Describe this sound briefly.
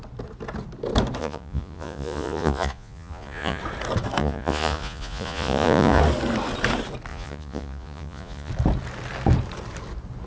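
Unboxing handling noise.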